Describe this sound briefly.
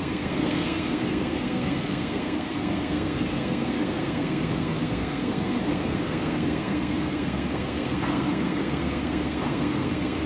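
Palm oil mill processing machinery running: the large rotating steel drum and fruit conveyor of the processing line give a steady, loud industrial drone with a constant low hum and no break.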